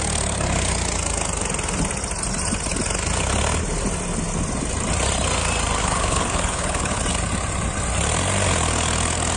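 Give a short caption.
New Holland 3630 diesel tractor engine labouring under heavy load as it drags a levelling blade through sand, its note rising and falling, with other tractor engines running alongside.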